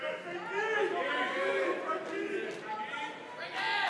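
Indistinct chatter of an audience talking among themselves in a large hall, several voices overlapping.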